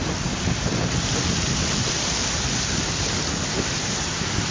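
Steady rushing noise with a low rumble: a car driving slowly through floodwater, water washing around its tyres, with wind buffeting the microphone.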